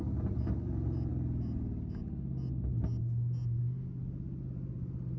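Catless Dodge Charger Scat Pack's 6.4-litre HEMI V8 exhaust note, low-pitched and steady at light throttle as the car coasts down in speed; the pitch dips slightly about halfway through.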